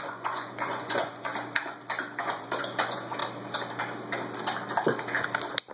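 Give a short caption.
Dog eating water-softened kibble from a plastic slow-feed bowl: rapid, irregular wet clicks of chewing and lapping.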